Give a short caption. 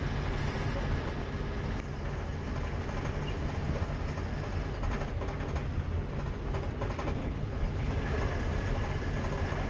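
Steady low rumble of a moving road vehicle, engine and tyre noise together, holding an even level throughout.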